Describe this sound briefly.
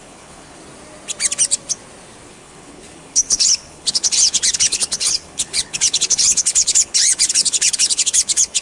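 Male olive-backed sunbird (sogon) singing: a few single high chirps.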